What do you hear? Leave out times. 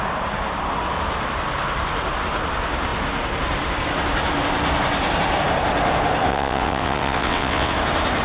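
Norfolk & Western class J 611, a 4-8-4 steam locomotive, pulling its passenger train over a bridge at speed: a steady, loud rush of exhaust and running gear.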